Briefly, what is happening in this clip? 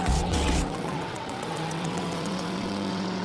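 1968 Pontiac LeMans doing a burnout, its engine held at high revs while the rear tyres spin and smoke.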